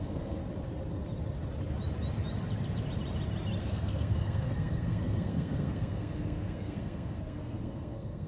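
Steady outdoor ambience, a low rumbling background noise, with a bird giving a short run of quick high chirps about one to three seconds in; it fades out near the end.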